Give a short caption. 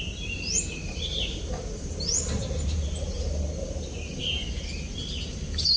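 Pigeons flapping and rustling in a wire loft.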